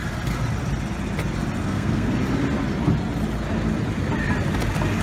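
Steady street traffic noise with a low engine rumble, and a brief knock about three seconds in.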